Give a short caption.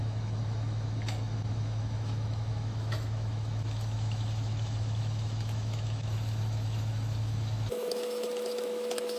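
Hot oil sizzling in a wok over a steady low hum.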